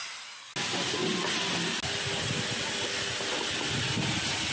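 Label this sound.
circular saw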